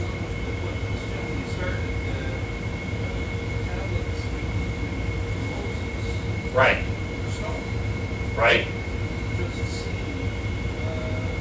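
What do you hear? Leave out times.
Steady low machinery rumble with a thin, high steady hum, heard in a lecture room aboard a cruise ship. Faint off-microphone speech of an audience member asking a question runs under it.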